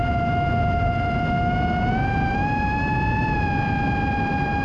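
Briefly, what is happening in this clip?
iFlight Nazgul Evoque F5 5-inch FPV quadcopter's brushless motors and propellers whining in flight, over a rushing noise.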